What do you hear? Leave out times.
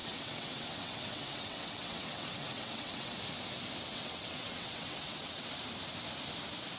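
Heavy canal water rushing through the sluice gates of a canal head regulator and churning as white water below them: a steady, even rush with no breaks.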